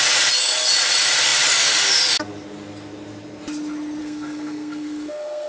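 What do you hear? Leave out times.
Table saw cutting small wooden pieces.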